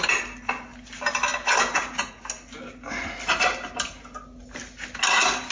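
Metal parts clinking and scraping: a steel chainring tool being fitted onto a bicycle crank spindle held in a bench vise. The sounds come as irregular small knocks and scrapes, the loudest a little after five seconds in.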